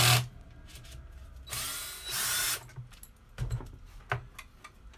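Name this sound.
cordless drill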